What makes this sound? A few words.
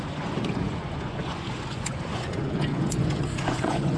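trolling motor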